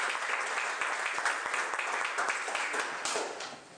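Small audience applauding, a spread of hand claps that dies away near the end.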